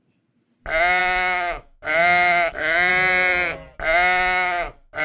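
Sheep bleating: five bleats in quick succession, starting about half a second in, the last running past the end.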